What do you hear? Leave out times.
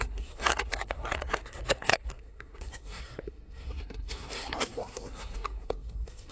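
Rustling, scraping and small knocks from a phone being handled and moved around inside a car, over a steady low rumble.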